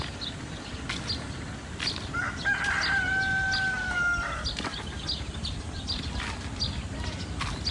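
A rooster crowing once, a long held call from about two seconds in to about four and a half seconds in, over faint short high chirps and occasional knocks.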